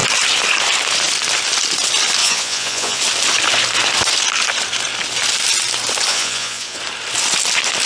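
Footsteps crunching through dry fallen leaves and brush, with twigs and branches scraping and cracking in irregular crackles; a few sharper snaps about three and a half seconds in.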